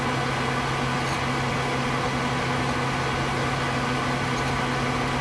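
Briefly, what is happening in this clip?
Steady whir and low hum of an old Socket 7 desktop PC running, its fans and power supply going at an even level.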